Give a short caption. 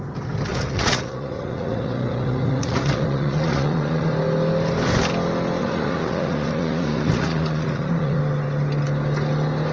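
Opel Vectra GT's 2.0-litre four-cylinder engine heard from inside the cabin while driving.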